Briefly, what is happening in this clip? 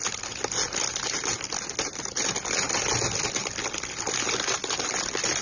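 Plastic cookie wrapping crinkling and rustling as the packet is opened and handled.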